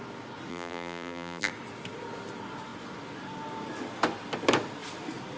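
A plastic electrical connector being pushed onto a car's A/C cycling switch: one sharp click about one and a half seconds in, then a few lighter knocks of handling near the end, over a steady low background hum.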